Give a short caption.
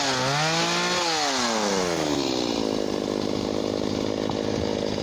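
Stihl two-stroke chainsaw cutting into wood during carving, its engine revved up and let back down again and again as the bar bites and comes out of the cut.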